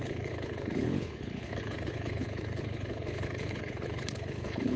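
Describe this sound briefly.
Dirt bike engine running and revving in repeated short bursts, its pitch rising and falling as the throttle is opened and closed at low speed over rough, brushy ground.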